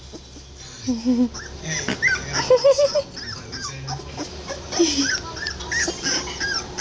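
Three-week-old American Pit Bull Terrier puppies whimpering and squeaking, many short high-pitched cries overlapping, sparse for the first second and then almost constant.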